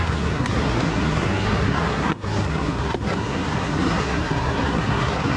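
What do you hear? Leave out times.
Dense, continuous barrage of New Year firecrackers and fireworks, many small crackles and blasts overlapping into one loud crackling rumble.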